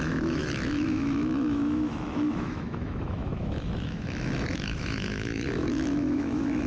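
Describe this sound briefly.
Onboard sound of a motocross dirt bike engine running hard around a dirt track.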